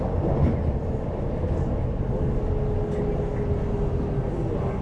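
Inside a CNR Changchun 'C-train' metro EMU's motor car running between stations: a steady rumble of wheels on rail. About two seconds in, a thin steady whine from the IGBT-VVVF traction equipment comes in, and its pitch steps slightly lower near the end.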